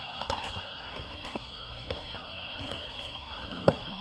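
A steady background chorus of small calling animals, with repeated short calls and a high steady ringing, under light handling clicks. A sharp knock about four seconds in, the loudest sound, comes as a cardboard box is moved by hand.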